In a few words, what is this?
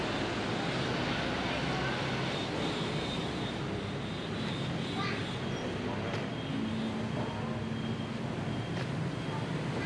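street traffic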